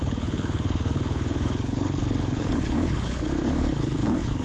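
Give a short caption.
Enduro dirt bike engine running loud, its note rising and falling with the throttle as it is ridden off-road.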